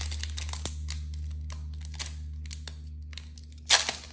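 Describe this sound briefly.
A trading-card blister pack and its foil booster wrapper being torn open by hand: repeated bursts of crinkling and tearing.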